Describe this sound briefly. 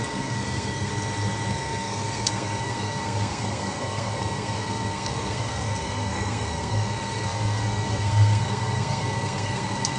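Dirty water pouring steadily from a drain pipe and splashing onto a tiled floor as a water filter tank is flushed out. A faint steady high tone runs underneath.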